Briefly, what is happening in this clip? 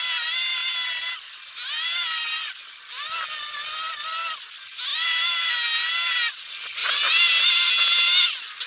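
String trimmer whining in bursts as it cuts grass along the edges of a nature strip, its pitch dipping under load and picking up again between passes.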